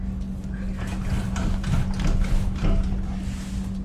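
Scattered knocks and scrapes of metal parts being handled and pried under a car, mostly between about one and three seconds in, over a steady low hum.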